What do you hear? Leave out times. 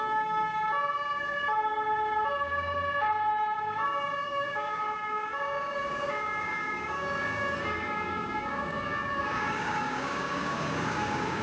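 German fire-truck two-tone sirens sounding, the high and low notes alternating steadily.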